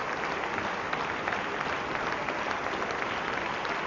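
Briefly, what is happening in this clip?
Large concert-hall audience applauding steadily, a dense unbroken sound of many hands clapping.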